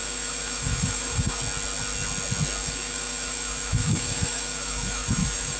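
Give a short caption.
Steady electrical hum with a few soft, low thumps scattered through it.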